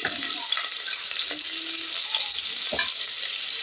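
Smoked fish and onions sizzling in hot oil in a metal pot, stirred with a wooden spatula that knocks and scrapes against the pot a couple of times.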